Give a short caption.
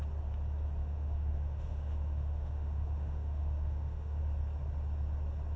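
Steady low rumble of an idling truck engine, unchanging throughout, with a few faint clicks over it.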